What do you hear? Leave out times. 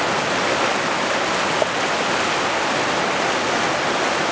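River rapids rushing steadily over boulders, a constant whitewater noise.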